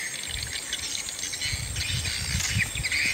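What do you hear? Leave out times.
Open-air pondside ambience: small birds chirping in many short, scattered calls over a steady high-pitched insect drone.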